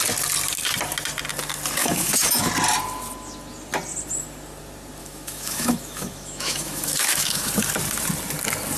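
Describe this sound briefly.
Firewood logs being split in a water-hydraulic log splitter: four long bursts of wood cracking and splintering with clattering pieces and short creaks. The last burst ends in two sharp cracks.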